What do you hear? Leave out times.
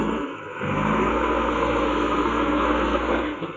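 JCB 3DX backhoe loader's diesel engine revving as the backhoe arm digs.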